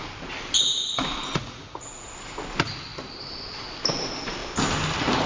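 Basketball bouncing on a hardwood gym floor, several sharp knocks, with sneakers squeaking in short high-pitched chirps as players cut and stop.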